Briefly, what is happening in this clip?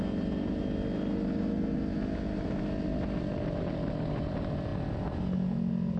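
2020 Kawasaki Ninja 400's parallel-twin engine, heard from on the bike over wind rush, its pitch climbing and falling again and again as the rider accelerates out of corners and rolls off into them.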